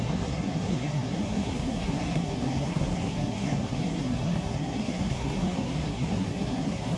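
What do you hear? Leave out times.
Steady, unchanging drone of an aircraft in flight, strongest in its low hum.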